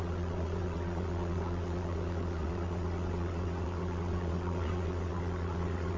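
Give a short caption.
Steady low electrical-sounding hum made of several even tones, with a faint hiss over it.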